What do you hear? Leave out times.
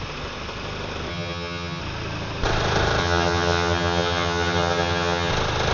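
A 2017 VW Golf GTI (MK7)'s turbocharged 2.0-litre four-cylinder starting and running at idle, with a rattling from the exhaust.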